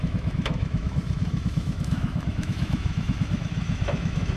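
1944 John Deere Model L's 1.1-litre two-cylinder petrol engine idling steadily with a rapid low putter, plus a few light clicks.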